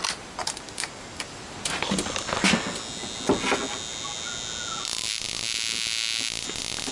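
A flyback transformer run from a 555-based ignition coil driver, giving a loud high-pitched buzz for about two seconds past the middle. It is preceded by a few scattered clicks and a faint steady whine.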